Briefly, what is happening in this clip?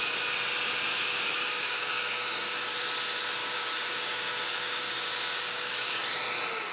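A Porter-Cable shop vacuum switches on and runs steadily beside a Milwaukee M12 cordless rotary tool spinning a diamond wheel as a TIG tungsten electrode is ground to a point.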